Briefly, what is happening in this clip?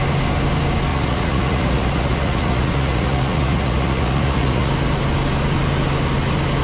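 Helicopter in flight heard from inside the cabin: a steady, unchanging drone of engine and rotors with a strong low hum.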